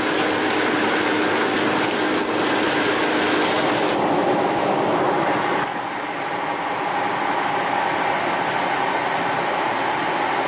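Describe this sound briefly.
Steady road and wind noise inside a car moving at highway speed.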